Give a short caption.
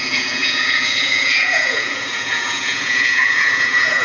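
Bandsaw running with its blade cutting through a cherry burl log: a steady high whine over the hiss of the cut.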